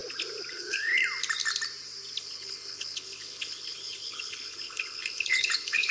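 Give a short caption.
Rainforest ambience.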